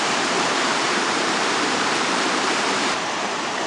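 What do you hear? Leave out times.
Fast mountain river rushing over rocks in whitewater: a loud, steady rush.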